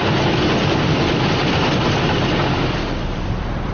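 A tank driving past close by, its steel tracks clattering steadily over the engine's noise, easing off a little near the end.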